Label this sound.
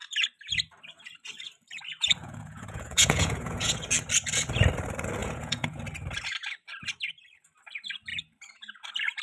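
budgerigar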